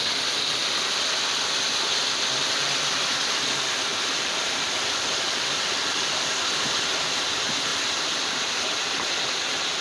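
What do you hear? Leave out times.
Goat meat sizzling in a large wok.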